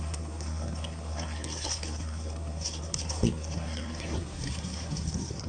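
Wooden paddle strokes in the water from a small outrigger canoe, over a steady low rumble, with a couple of short knocks about three and four seconds in.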